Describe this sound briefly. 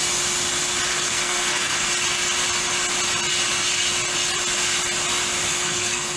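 Sandblasting cabinet in use.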